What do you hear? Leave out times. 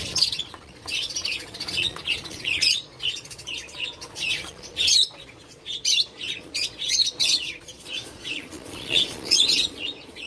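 Caged ringneck doves pecking grain from plastic seed dishes: a steady run of irregular clicks and rattles of seed, with an occasional short bird chirp.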